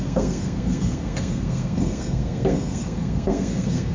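Dry-erase marker writing on a whiteboard: a run of short strokes with a few light ticks of the tip.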